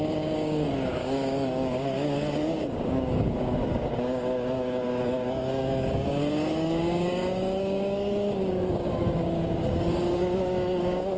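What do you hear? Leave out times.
Rotax Max 125cc two-stroke kart engine being driven hard on track, its pitch climbing as it revs out down the straights and falling away sharply each time the throttle is lifted for a corner, several times over.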